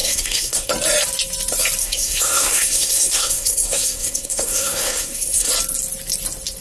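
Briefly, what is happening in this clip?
Panch phoron seeds and dried red chillies sizzling and spluttering in hot oil in a kadai, with a metal spatula stirring through the pan.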